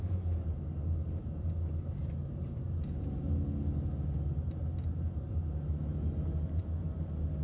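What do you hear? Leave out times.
Car engine and road noise heard from inside the cabin while driving slowly in traffic: a steady low rumble.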